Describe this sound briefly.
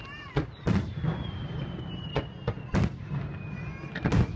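Aerial fireworks bursting in quick succession, dozens of sharp bangs through the whole stretch.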